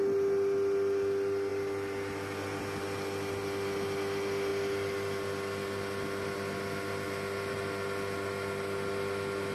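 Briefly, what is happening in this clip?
Outboard motor of a small boat running steadily under way: an even hum that holds one steady pitch.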